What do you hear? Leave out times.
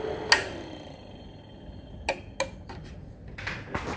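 Heathkit SB-200 linear amplifier with a soft-start relay board: two sharp clicks at switch-on.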